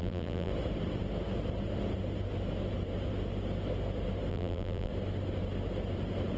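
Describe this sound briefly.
Cessna 152's four-cylinder engine and propeller droning steadily inside the cockpit, with rushing airflow.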